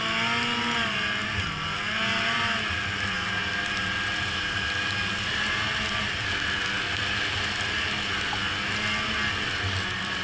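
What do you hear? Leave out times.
Snowmobile engine running under way, its pitch rising and falling with the throttle.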